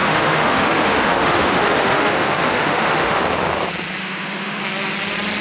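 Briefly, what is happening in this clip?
Motors and propellers of a radio-controlled aircraft, heard from the camera it carries: a steady high whine over a low hum and rushing noise, changing in strength a few times during the flight.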